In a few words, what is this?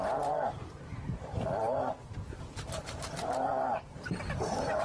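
hyena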